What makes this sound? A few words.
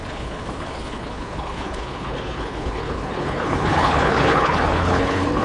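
background rumble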